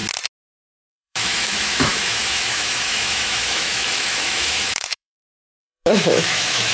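Chicken, bell pepper and onion sizzling in butter in a frying pan, a steady sizzle. It cuts to dead silence twice, about half a second in and again around five seconds, then comes back as the pan is stirred with a wooden spoon.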